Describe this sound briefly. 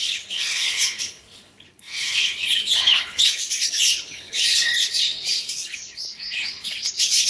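A flock of budgerigars chattering and warbling without pause, many birds' chirps overlapping in a dense high-pitched stream, with brief lulls.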